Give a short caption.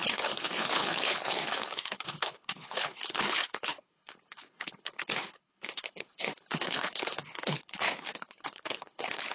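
Plastic wrapping of a pack of yarn crinkling and crackling as it is handled and opened, in irregular spells with a few brief pauses.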